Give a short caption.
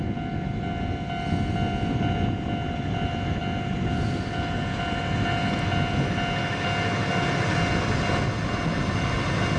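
A Kominato Railway KiHa 200 two-car diesel railcar running.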